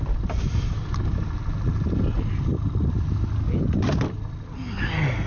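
Steady low rumble of a boat motor and wind on the microphone while the boat is under way. A sharp knock about three and a half seconds in comes at the cooler as a fish goes in.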